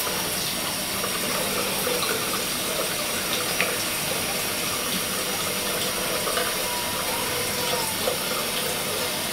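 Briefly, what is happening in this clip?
A thin stream of water runs from a washbasin tap into the sink with a steady splashing hiss.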